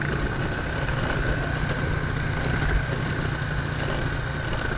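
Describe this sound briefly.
Yamaha XT225 single-cylinder engine running at low speed.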